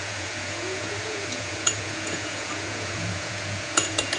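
A steel spoon clinking against a glass tumbler as it dips into pani puri water: one clink about two seconds in and a quick run of three or four clinks near the end, over a steady background hiss.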